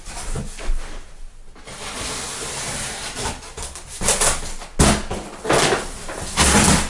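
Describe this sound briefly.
Cardboard shipping box being cut and pulled open: irregular bursts of scraping and rustling.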